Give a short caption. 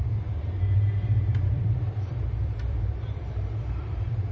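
Steady low background rumble with no clear source, rising and falling a little in loudness.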